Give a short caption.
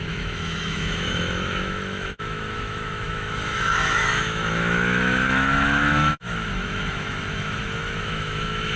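Yamaha YZF-R125 single-cylinder engine heard from the rider's seat.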